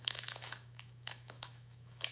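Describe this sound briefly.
Glittery slime mixed with plastic gems, stars and beads being squeezed and poked by fingers, giving irregular sticky pops and crunchy clicks.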